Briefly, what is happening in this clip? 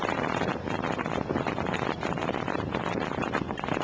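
Wind buffeting the microphone of a motorcycle at road speed: a loud, dense rushing noise with constant gusty flutter, riding engine and road noise underneath.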